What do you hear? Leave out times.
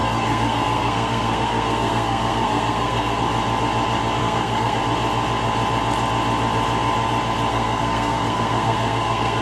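Steady mechanical hum made up of several held tones.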